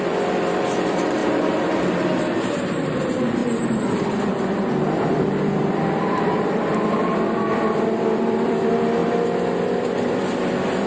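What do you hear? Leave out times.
Suzuki Swift Sport's four-cylinder engine heard from inside the cabin, running hard at high revs.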